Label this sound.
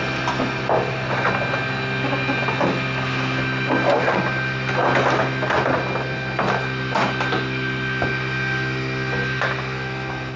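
plastic panel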